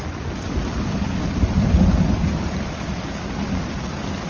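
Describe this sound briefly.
Thunderstorm: steady rain.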